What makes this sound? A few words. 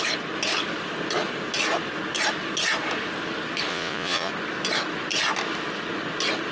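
spatula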